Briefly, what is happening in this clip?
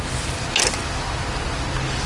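Small ratchet wrench clicking and metal tool taps as the screws holding a MAP sensor to the intake manifold are tightened by hand. The clicks are scattered rather than a steady run.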